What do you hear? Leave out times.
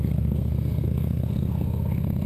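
Harley-Davidson touring motorcycle's V-twin engine running under way, heard from the rider's seat.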